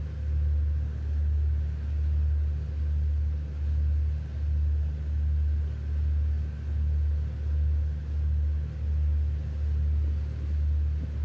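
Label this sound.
boat engine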